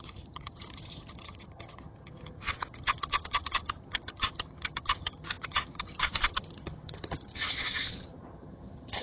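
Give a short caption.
Handling noises from a silver Beretta M92FS airsoft pistol and a bottle of plastic BB pellets.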